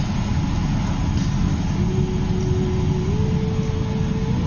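Car interior noise while driving: a steady low rumble of engine and tyres on the road, with a faint thin whine that steps up in pitch a couple of times in the second half.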